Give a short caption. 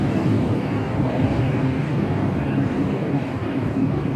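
Infiniti G35 coupe's 3.5-litre V6 idling steadily, through an exhaust that the owner says has a leak.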